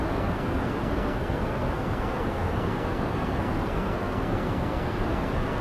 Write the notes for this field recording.
This is a recording in a forrest near to Loncoyén. I used Sennheiser MS microphones (MKH8050 MKH30) and a Sound Devices 633.